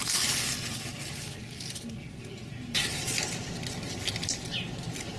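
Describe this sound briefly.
A knife blade cutting into a cactus stem held in a gloved hand, a crunchy tearing and scraping through the flesh.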